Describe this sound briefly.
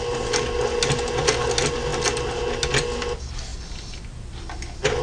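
Electric sewing machine stitching a quilt binding, its motor humming under rapid needle ticks.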